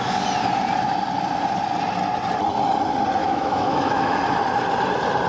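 Steady, loud rushing noise with a constant mid-pitched tone from a plank-steaming rig: a wood fire under a water tank making steam that is piped into a steam box.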